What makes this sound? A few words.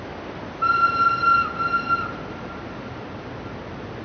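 train horn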